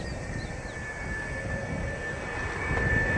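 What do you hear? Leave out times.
Twin J79 turbojets of an F-4EJ Kai Phantom II on a high-speed taxi run, heard from a distance.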